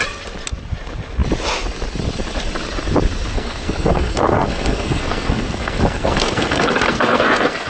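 Mountain bike riding fast down a dirt singletrack: wind buffeting the camera microphone over the rumble of the tyres on the dirt, with frequent sharp clicks and rattles from the bike over roots and bumps, and a couple of louder surges of hiss.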